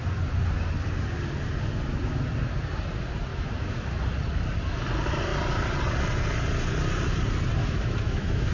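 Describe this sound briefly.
Busy market street ambience dominated by motorbike and traffic engines, with a steady low rumble that swells louder a few times as vehicles pass close.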